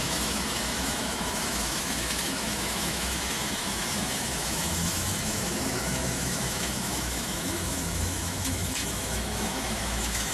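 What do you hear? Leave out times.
Lesli Colour Sprüher, a handheld colour-spark fountain stick, burning: a steady hiss of spraying sparks with sharp crackles now and then.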